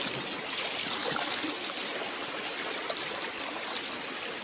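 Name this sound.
river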